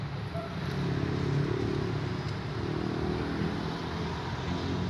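Bus engine running steadily, heard from inside the bus, with road traffic passing outside.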